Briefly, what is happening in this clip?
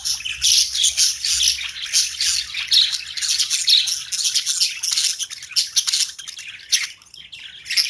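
Several pet budgerigars chirping together in a dense, continuous stream of short high chirps, with a few brief lulls.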